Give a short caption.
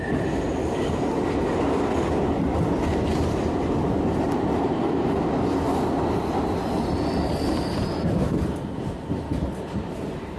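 New York City subway train heard from inside the car, its wheels rumbling steadily on the rails.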